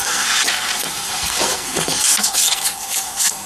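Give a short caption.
Scattered small clicks and taps of plastic phone-housing parts being handled with gloved fingers and a metal dental pick, with a faint steady hum underneath.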